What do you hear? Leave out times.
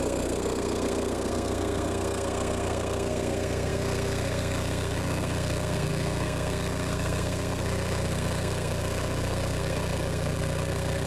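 Onan MDJE diesel generator set running steadily at governed speed, its generator putting out about 60 Hz while under electrical load.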